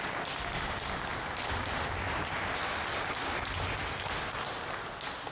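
An audience applauding, many hands clapping, swelling and then tapering off toward the end.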